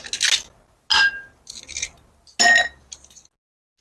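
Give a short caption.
Wooden skewers clicking and scraping against a takoyaki pan as the balls are turned, in scattered taps with a brief ring and two short runs of scraping.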